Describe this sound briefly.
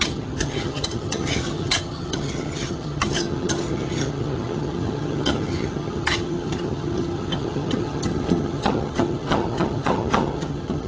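Two metal spatulas chopping and tapping rapidly against a rolled-ice-cream machine's stainless-steel cold plate, working chocolate pieces into the liquid cream base as it freezes. There is a steady low hum underneath.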